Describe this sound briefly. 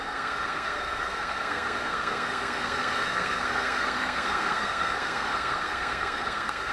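Honda MSX125's single-cylinder four-stroke engine running under way, rising in pitch a few times as it accelerates, under a steady rush of wind and road noise.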